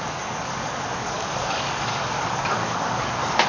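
Crickets chirping, a steady high-pitched trill, with a single light click shortly before the end.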